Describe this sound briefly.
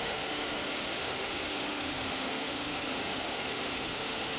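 Machinery of a PET bottle recycling and washing line running: electric-motor-driven screw conveyors and belt drives making a loud, steady mechanical din with a few faint steady hums in it.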